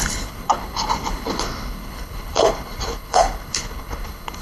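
A few sharp clicks and light knocks of hard plastic, about a second apart: a handheld vacuum's clear dust bin being handled and fitted back onto the motor body. The vacuum is not running.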